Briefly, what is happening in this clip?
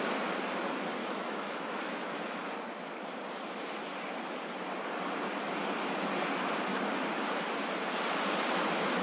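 Ocean surf washing onto a beach.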